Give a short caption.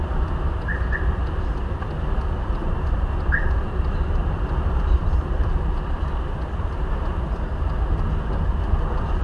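A car's engine and road noise heard from inside the cabin.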